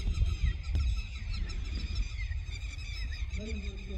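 Birds chirping and twittering, a dense run of short high calls, over a steady low rumble. Near the end there is a lower call.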